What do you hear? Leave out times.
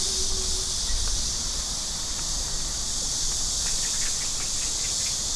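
Steady, high-pitched chorus of insects.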